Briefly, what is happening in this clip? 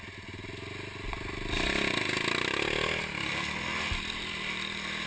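Sport quad (ATV) engine revving up and down while riding, its pitch rising and falling in repeated waves.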